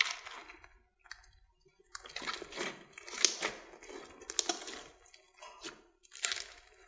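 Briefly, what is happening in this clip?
Hands squeezing and kneading a mound of slime mixed with small foam beads, giving wet squishes and crackles in irregular bursts.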